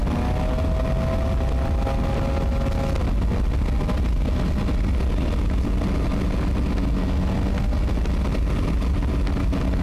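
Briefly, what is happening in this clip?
Subaru EJ22 flat-four engine in a VW bus, heard from inside the cab over road and wind noise.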